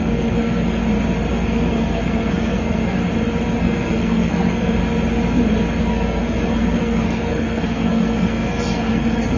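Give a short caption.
A steady mechanical hum: a low rumble with a few steady tones over it, unchanging throughout.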